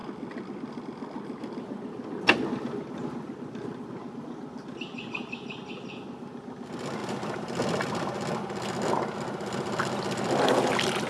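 Small outboard motor idling steadily. There is one sharp knock about two and a half seconds in, and a short run of bird chirps, about four a second, near the middle. From about seven seconds in come splashing and rattling as a wet crab pot and its rope are hauled aboard.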